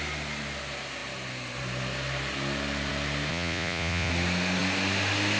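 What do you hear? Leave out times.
Air-cooled flat-four engine of a Volkswagen Type 2 bay-window bus, run on a rolling-road dyno.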